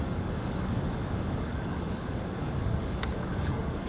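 Distant Airbus A310 airliner's jet engines giving a steady low rumble as it flies over.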